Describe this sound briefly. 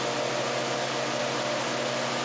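Induction motor spinning the Perepiteia generator's magnetically coupled rotor with its coils under load, a steady whirring hum. The builder says the system is accelerating.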